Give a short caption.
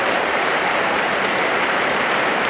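Audience applauding in a large concert hall.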